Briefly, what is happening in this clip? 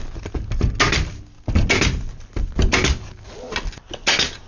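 BEA pneumatic upholstery stapler firing 3/8-inch staples through burlap into a seat frame.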